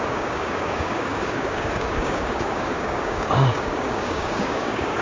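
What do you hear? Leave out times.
Steady rush of flowing river water.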